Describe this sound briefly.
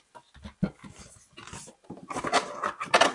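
Plastic bag around a microphone crinkling and rustling in gloved hands, with a cardboard box being handled and scraped.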